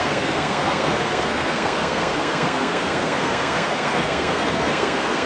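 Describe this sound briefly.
Small rocky brook running over stones and a low cascade, a steady even splashing of water.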